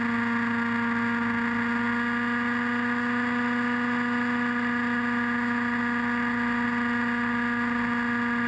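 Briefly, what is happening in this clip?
Align T-Rex 700N RC helicopter's nitro glow engine and rotor running in flight, heard on board, at one steady unchanging pitch.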